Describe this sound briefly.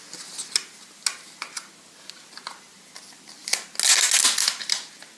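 Packaging wrap being pulled off and crumpled by hand: crinkling and tearing.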